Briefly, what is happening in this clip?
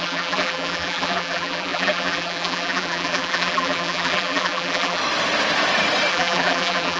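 Freight train of empty BNSF double-stack well cars rolling past, a steady rolling rattle of steel wheels on rail with wheels clacking over rail joints.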